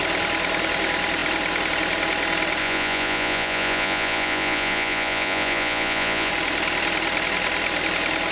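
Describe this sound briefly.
Band sawmill running steadily with no cut under way: a constant mechanical drone with a steady high tone.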